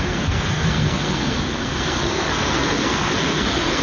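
Small waves breaking and washing up on a sandy beach, a steady wash of surf, with wind noise on the microphone.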